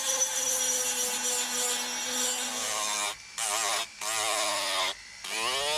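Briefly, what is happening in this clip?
Handheld rotary carving tool whining steadily as its bit grinds into a wooden carving blank, the pitch sagging slowly under load.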